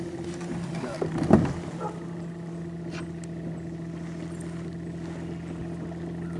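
Electric trolling motor on a bass boat humming steadily at one pitch, cutting off near the end. A single loud knock sounds about one and a half seconds in.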